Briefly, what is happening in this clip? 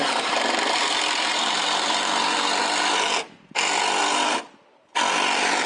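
Cordless drill driving a screw through an aluminum gutter.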